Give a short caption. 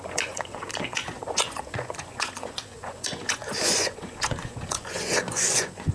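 Close-miked eating: crunchy bites into fried chicken pakoda and chewing, with many small wet mouth clicks and smacks.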